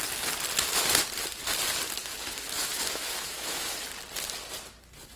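Clear plastic wrapping crinkling and rustling as it is handled and pulled open by hand, dying down about five seconds in.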